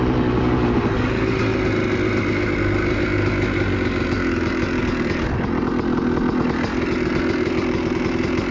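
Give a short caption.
2003 Honda CR250R's single-cylinder two-stroke engine, heard from on the bike while riding.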